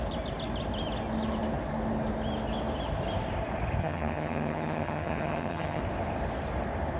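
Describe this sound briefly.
2M62U twin-section diesel locomotive approaching from far off, a steady drone growing slowly louder. Birds chirp now and then over it.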